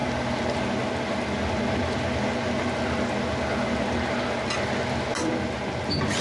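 Drumstick and elephant foot yam curry simmering in a kadhai, a steady low bubbling sizzle. A utensil knocks sharply on the pan about five seconds in, and a spatula scrapes through the curry near the end.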